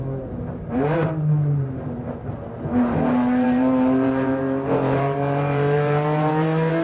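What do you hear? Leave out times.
BMW M4 GT4 race car's twin-turbo straight-six heard from inside the cockpit, lapping a track. The revs climb under acceleration and fall away under braking several times, with brief sharp rev spikes as it downshifts.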